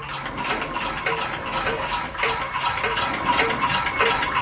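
Scratch-built model solenoid beam engine running, ticking softly and evenly with each stroke, a little under two ticks a second, over a faint steady tone.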